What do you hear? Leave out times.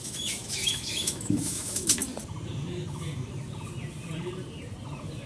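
A bundle of dry kindling sticks rustling and clicking as it is handled and fed into a clay stove to light it, with chickens clucking in the background.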